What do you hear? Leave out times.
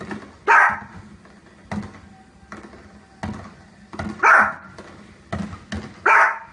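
Dog barking.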